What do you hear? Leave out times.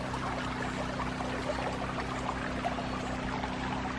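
Water of a shallow stream running and trickling steadily, with a steady low hum underneath.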